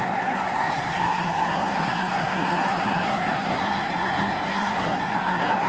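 Propeller aircraft engine running steadily: a constant, even drone.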